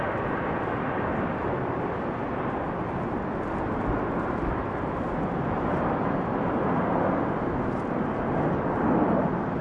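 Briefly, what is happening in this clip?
Airliner jet engines on the runway.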